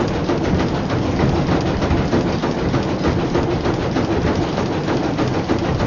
Inside the mill on the roof floor. The sound of a mechanic that is called Plansichter. Two wooden boxes that filter the floor and constantly swing on bamboo sticks.
Enscherange, Rackesmillen, Plansichter
Im Dachgeschoß der Mühle. Das Geräusch einer Konstruktion die Plansichter genannt wird. Zwei hölzerne Boxen die dazu dienen das Mehl zu filtern und mittels Unwuchtantrieb in ständiger Schwingung gehalten, an Bambusstangen befestigt sind.
Dans le moulin, à l’étage sous le toit. Le bruit du mécanisme intitulé planchister. Deux caisses en bois qui filtrent la farine en se balançant régulièrement sur des bâtons de bambou.
23 September, 21:04